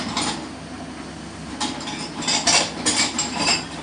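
Kitchen clatter: dishes and metal utensils knocking and clinking together. A run of sharp knocks, several with a brief ring, comes more often in the second half.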